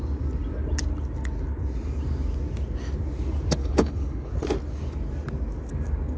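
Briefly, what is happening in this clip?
Steady low rumble.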